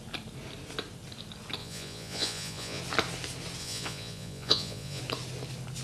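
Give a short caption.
Close-miked chewing of a mouthful of seeded whole-grain bread with cream cheese and avocado.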